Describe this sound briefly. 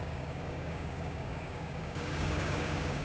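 A vehicle engine idling steadily.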